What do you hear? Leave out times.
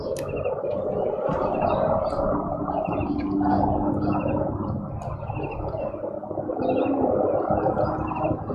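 Several small birds chirping and twittering in quick short notes throughout, over a steady background noise.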